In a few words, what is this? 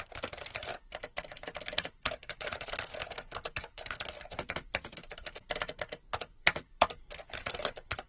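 computer keyboard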